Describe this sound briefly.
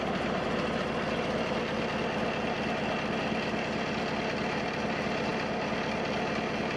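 A steady low hum.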